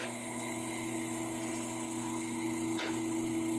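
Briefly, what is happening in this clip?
Electric hydraulic power unit of a Rotary 9,000-pound asymmetric two-post lift running with a steady hum as it raises a pickup.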